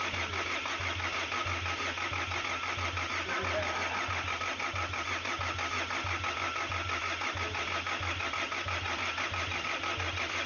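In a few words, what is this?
engine starter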